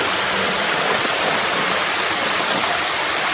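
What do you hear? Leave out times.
Water from a small waterfall running steadily down a rocky creek bed, a constant rushing.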